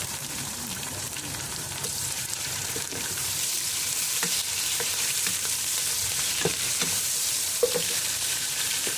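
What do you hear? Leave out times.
Sliced onions, chopped tomatoes and green chillies sizzling steadily as they fry in oil in a large black karahi.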